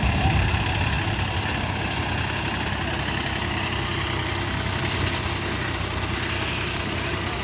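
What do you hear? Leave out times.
Diesel tractor engine running steadily while the tractor is stuck in a flooded paddy field's mud.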